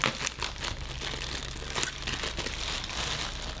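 Clear plastic packaging bag crinkling as it is handled and opened, a dense run of short, irregular crackles.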